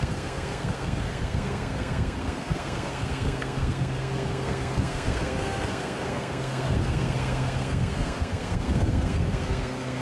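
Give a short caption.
Wind buffeting the microphone over the wash of the sea.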